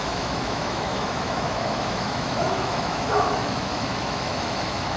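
Steady low outdoor background rumble, like distant traffic or an aircraft far off, with a faint brief tonal sound about three seconds in.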